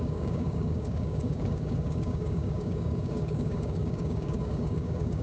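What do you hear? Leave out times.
Steady running noise of a vehicle ride on the road: a constant low rumble with a faint, even hum above it and no change in pace.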